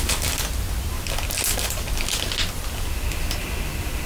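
Clear plastic herb packet crinkling in the hands, in scattered short crackles.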